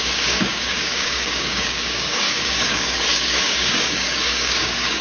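Butternut squash, bacon and garlic sizzling steadily in the stainless steel inner pot of an Instant Pot on sauté, with a silicone spatula stirring and scraping through them. The sage and pepper are being toasted in the fat before deglazing.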